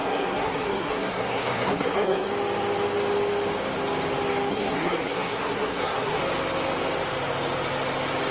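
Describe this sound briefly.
Liebherr R934 crawler excavator's diesel engine running steadily under hydraulic load as the boom and tilt-rotator bucket work.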